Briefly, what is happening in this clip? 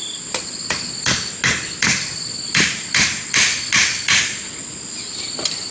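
Insects chirping steadily throughout.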